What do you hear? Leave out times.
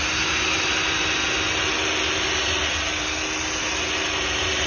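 Cordless drill spinning a foam polishing pad on car paint: a short blip.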